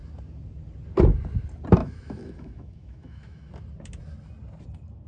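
Doors of a Nissan Rogue Sport being worked: two heavy clunks about two-thirds of a second apart, followed by a few faint clicks.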